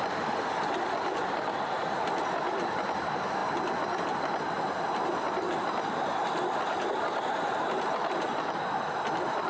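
Passenger carriages of a 15-inch-gauge miniature railway rolling past close by: a loud, steady rumble of wheels on the rails with scattered clicks as they run over the rail joints.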